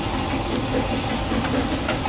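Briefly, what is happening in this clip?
Narrow-gauge train running with a steady rumble and scattered sharp clicks.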